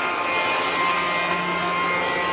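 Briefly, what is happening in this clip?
1920 Torrington upright vacuum cleaner being switched on: a couple of faint clicks.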